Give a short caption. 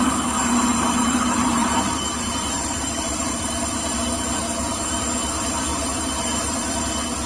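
Automatic kitchen-towel rewinding machine running with a steady hum and several high whines.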